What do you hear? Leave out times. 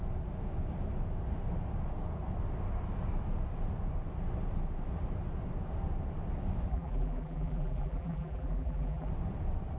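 Scania R520 truck cruising on a motorway, heard from inside the cab: a steady low engine drone mixed with tyre and road noise.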